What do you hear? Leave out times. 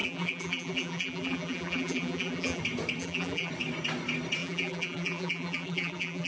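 Metal lathe running steadily with a constant mechanical hum as it turns a steel hydraulic-cylinder part.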